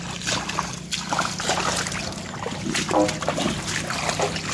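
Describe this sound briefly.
Shallow muddy water splashing and sloshing in irregular bursts as hands grope through mud and water weeds and grab a fish.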